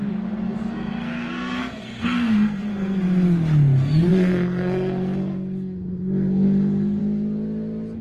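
Volkswagen Polo rally car's engine under hard driving as it comes past on a rally stage: the engine note falls, jumps sharply back up about three and a half seconds in where it is loudest, then holds steady, with a brief dip near the end.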